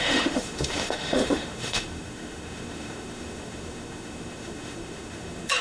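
Metal clinks of a socket and long breaker bar being seated on a front brake caliper mounting bolt. After a few seconds of steady strain, a sharp metallic crack with brief ringing comes near the end as the bolt breaks loose.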